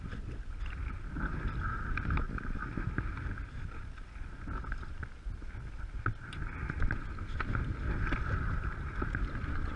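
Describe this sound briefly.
Kayak paddle strokes: the blades dipping and pulling through calm water on alternate sides, with splashes and drips and scattered small ticks.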